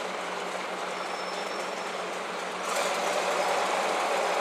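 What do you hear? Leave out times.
Vintage single-deck bus's diesel engine running as the bus turns and pulls away, over a steady street noise.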